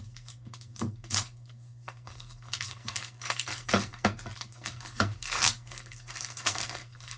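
Plastic wrapping crinkling and tearing in irregular bursts as it is pulled off a graded card slab by hand, over a steady low hum.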